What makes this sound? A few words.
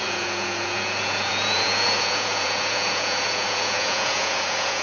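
vacuum cleaner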